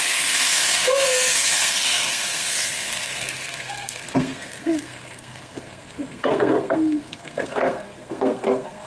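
Tapioca-starch batter for cilung poured into a hot pan, sizzling loudly at once and fading away over about four seconds as it sets.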